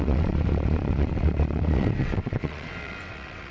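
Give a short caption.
Rheem outdoor HVAC condensing unit running with a steady mechanical hum.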